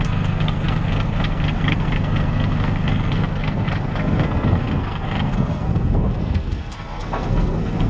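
Lifeboat's diesel engine idling, a steady low drone with a fast, even clatter over it, on a test run just after its oil change. The level dips briefly about six seconds in.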